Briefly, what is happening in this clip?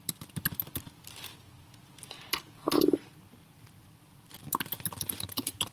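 Typing on a computer keyboard.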